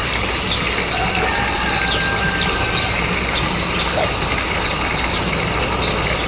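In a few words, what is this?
rooster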